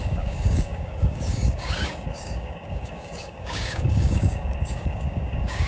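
Electric motor and geared drivetrain of a six-wheeled Traxxas TRX-6 Mercedes G63 1/10-scale RC crawler running as it crawls slowly over rocks and gravel, with a faint steady whine and an uneven low rumble.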